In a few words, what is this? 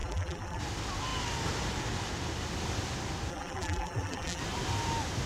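ocean waves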